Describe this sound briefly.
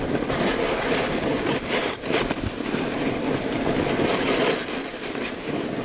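Snowboard riding down a slope.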